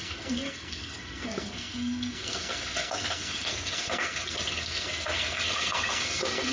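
Steady bubbling hiss of a pot of water on a gas stove, growing louder and brighter about two seconds in, with a few sharp metal clinks from the pot and its lid.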